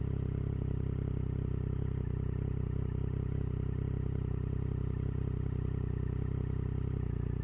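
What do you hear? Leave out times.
Triumph Sprint GT's three-cylinder engine running through a Delkevic aftermarket exhaust, recorded close to the silencer while riding.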